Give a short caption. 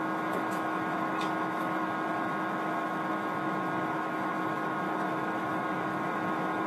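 Steady electrical hum made of several unchanging tones, one low and a cluster higher up, with a few faint small clicks scattered through it.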